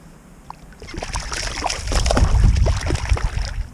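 Splashing and sloshing in shallow stream water as a hand-held trout thrashes during release, starting about a second in: a rapid, irregular run of splashes over a low rumble.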